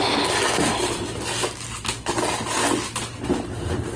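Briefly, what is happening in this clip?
Crinkling and rustling as a new leather handbag and its packing are handled.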